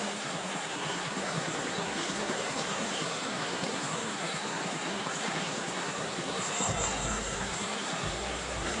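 Steady rushing of a river's flowing water, with a faint low rumble joining in for the last few seconds.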